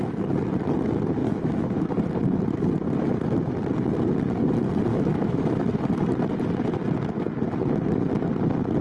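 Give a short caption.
A car driving along.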